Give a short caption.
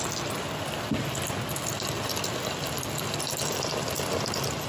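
Boiling water poured in a steady stream into the inner pot of an electric pressure cooker, splashing over bamboo-leaf-wrapped rice dumplings as the pot fills.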